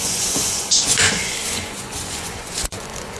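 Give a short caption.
Dry puffed rice (muri) rustling as it is tossed and mixed with a spatula in a glass bowl. A few sharp clicks of the spatula against the bowl break in.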